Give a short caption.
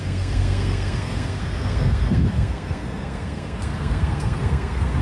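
Street ambience of traffic noise with wind buffeting the microphone.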